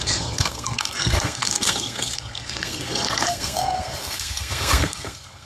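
Komodo dragon feeding on a young wild pig: irregular crunches, snaps and tearing as it shakes the carcass in its jaws and gulps it down, with scuffing on gravel.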